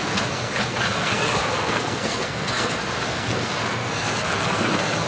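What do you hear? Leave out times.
CSX intermodal freight train rolling past, its cars' wheels clacking over the rail joints in a steady, continuous run of noise.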